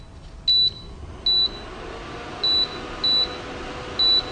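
Rosewill induction cooktop's control panel beeping five times as its buttons are pressed to set the heat; each beep is a short high tone. From about two seconds in, a steady whir rises behind the beeps as the cooktop starts heating and its cooling fan comes on.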